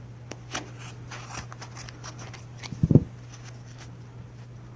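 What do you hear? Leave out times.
Scissors snipping through tightly packed wool yarn, a few short, faint crisp snips.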